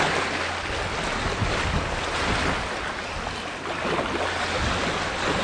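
Sea waves washing on a rocky shore, with wind buffeting the microphone.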